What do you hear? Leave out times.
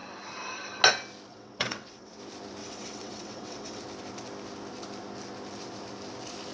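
Stainless steel mixing bowl knocked and set down.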